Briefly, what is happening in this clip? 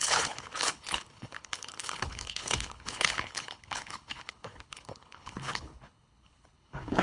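Foil wrapper of a Pokémon booster pack crinkling and tearing as it is opened by hand, in irregular rustles.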